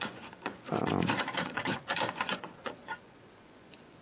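Tools and metal parts clinking and rattling against the metal chassis of a tube reel-to-reel tape recorder as it is taken apart. A quick string of clicks and clatter lasts about two and a half seconds, then it goes near quiet with a faint tick or two.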